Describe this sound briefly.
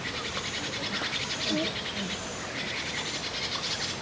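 Insects trilling in repeated short bursts of fast, high pulses.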